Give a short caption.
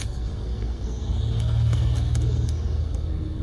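Comic books in plastic sleeves being handled: the bags crinkle and rustle.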